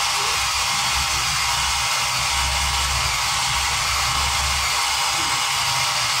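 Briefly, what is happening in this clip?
A steady hiss, like a fan or the recorder's own noise, with a faint low hum underneath that shifts in pitch now and then.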